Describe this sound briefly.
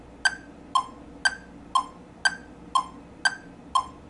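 Metronome clicking at 60 beats a minute subdivided into eighth notes.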